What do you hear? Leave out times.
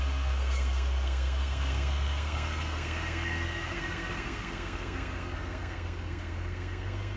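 Mitsubishi Fuso 220PS dump truck's diesel engine running loud and low as the truck pulls past at close range.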